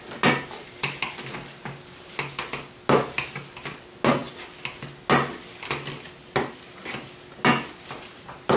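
Boiled potatoes being mashed with a hand potato masher in a stainless steel bowl: the masher clanks against the metal bowl in a run of sharp knocks, the loudest about once a second, with softer knocks between.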